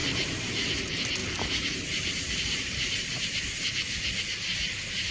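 Steady chorus of night insects: a high, finely pulsing buzz, over a low rumble.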